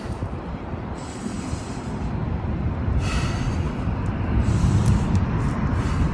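A man breathing hard through his nose while straining to hold a deep horse-stance squat, with one sharp exhale about halfway through. A low rumble of passing traffic grows louder in the second half.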